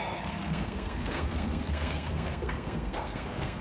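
Clear plastic poly bag crinkling and rustling as it is pulled open by hand, with scattered small crackles, over a steady low hum.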